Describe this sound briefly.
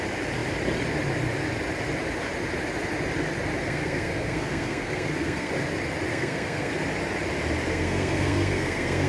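Steady drone of a vehicle driving along a road, engine and road noise together.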